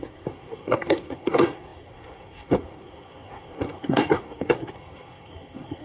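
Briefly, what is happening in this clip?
Guinea pigs gnawing on an edible house made of pressed hay topped with carrot.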